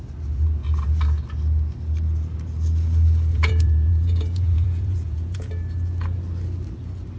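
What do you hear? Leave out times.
Small metal clicks and light scraping as the parking-brake shoe adjuster is handled and worked into place between the drum brake shoes.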